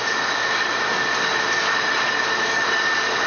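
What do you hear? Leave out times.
ALTEC PVN 20/6 monoblock filler and six-head roll-on capper running with glass bottles: dense, steady machine clatter with a steady high whine over it.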